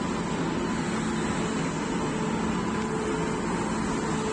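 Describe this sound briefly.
An express train arriving.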